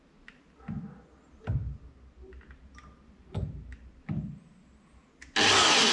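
A few light knocks as a corded electric drill is set against an aluminium bar. About five and a half seconds in, the drill starts and runs steadily, boring into the metal, its pitch rising briefly as it comes up to speed.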